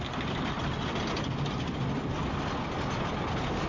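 Roller coaster train being hauled up the lift hill by its chain lift: a steady mechanical rattle and rumble of the chain and track.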